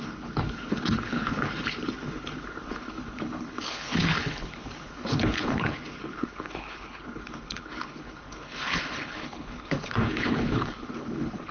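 A pot of prawns at a rolling boil, with water splashing and dripping as a slotted ladle scoops the prawns out, and a few sharp knocks of the ladle against the stainless pot.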